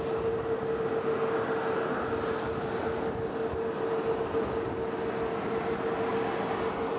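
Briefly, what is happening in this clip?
Jet engines of a twin-engine China Postal Airlines freighter at taxi power: a steady rush with one steady droning tone held throughout.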